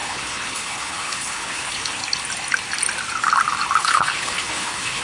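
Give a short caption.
Chef's knife chopping unpeeled bananas on a wooden cutting board.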